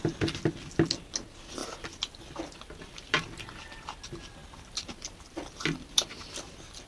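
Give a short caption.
Close-up eating sounds: a person chewing rice and fish curry, with scattered wet mouth clicks and smacks and fingers mixing the rice on a plastic plate.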